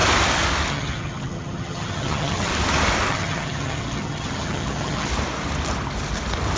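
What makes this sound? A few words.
river waves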